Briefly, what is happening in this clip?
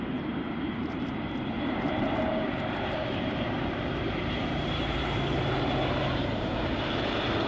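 Airbus A400M's four turboprop engines on landing approach, flying past low.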